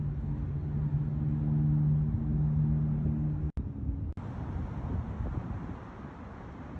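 Motor vehicle noise: a steady low engine hum. About four seconds in it breaks off abruptly, and a broader rushing road or traffic noise follows.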